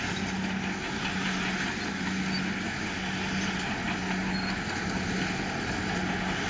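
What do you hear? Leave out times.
HBXG crawler bulldozer's diesel engine running steadily while it pushes dirt.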